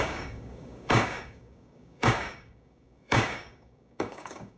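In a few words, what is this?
maul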